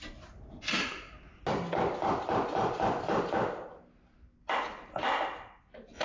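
Hammer blows on metal under a car's front end, knocking a stuck part out. There is a single hard strike, then a quick run of about four blows a second, then further groups of blows, each one ringing briefly.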